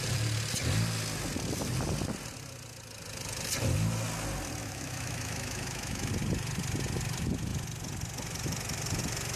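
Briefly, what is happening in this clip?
Škoda Octavia RS's turbocharged four-cylinder engine running at idle, heard close up in the open engine bay.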